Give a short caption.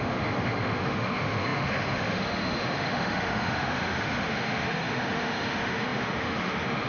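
Double-stack container well cars of a freight train rolling past at close range: a steady rumble of steel wheels on rail.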